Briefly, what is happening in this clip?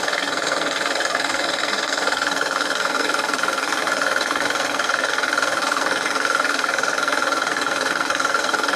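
Small air compressor running steadily, with the hiss of a gravity-feed spray gun spraying paint.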